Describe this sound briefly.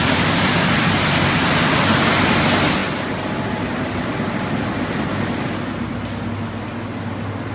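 Automatic rollover car wash gantry spraying water.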